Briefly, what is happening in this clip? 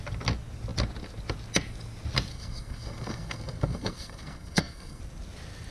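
Irregular clicks and knocks of a kayak's plastic front hatch lid and latch being handled and pressed shut.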